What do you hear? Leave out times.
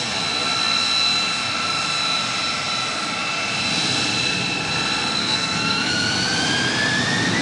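AV-8B Harrier II's Pegasus turbofan jet engine: a steady jet roar.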